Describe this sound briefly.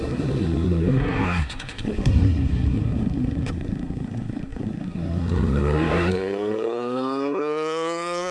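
Triumph 675 three-cylinder motorcycle engine rumbling at low speed, with two brief breaks in the sound.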